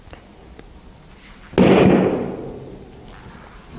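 A vaulting pole's far end slapping down onto the runway in a snap plant drill: one sharp, loud smack a little under two seconds in, with a quick second hit right after and a ringing tail that dies away over about a second.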